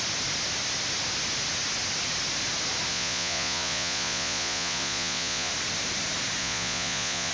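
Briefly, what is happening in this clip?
Waterfall pouring over rock into a pool below, a loud, steady rushing of falling water that holds an even level throughout.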